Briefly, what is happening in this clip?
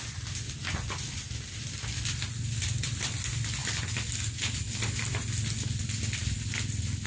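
A pile of dry banana leaves burning in the open, crackling and popping irregularly, over a steady low hum.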